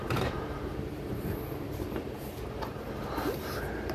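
Handling sounds from a light-up novelty drinking mug being turned over in the hands and switched on: two brief knocks near the start, then a few faint clicks over quiet room tone.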